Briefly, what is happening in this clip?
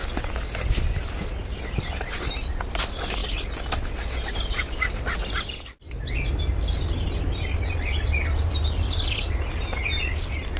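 Forest birds chirping and calling here and there over a steady low rumble.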